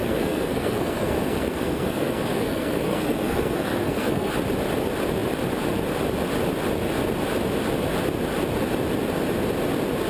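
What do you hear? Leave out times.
Air rushing past a falling weather-balloon payload box, a foam cooler holding a GoPro, after the balloon bursts at about 80,000 feet.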